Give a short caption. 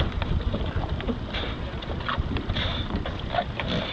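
Water sloshing and lapping against a plastic kayak hull, with scattered small splashes and knocks, as a paddler lying across the cockpit shifts his weight and turns into the seat during a paddle-float self-rescue re-entry.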